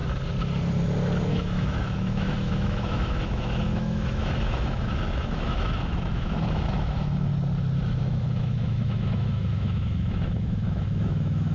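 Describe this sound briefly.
Honda VFR800F's V4 engine running on the open road, its pitch rising and falling with throttle and gear changes.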